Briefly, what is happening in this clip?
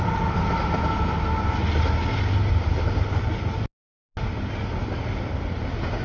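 CSX double-stack intermodal freight train passing.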